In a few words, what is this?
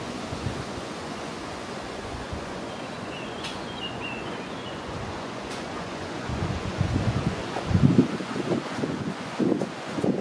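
wind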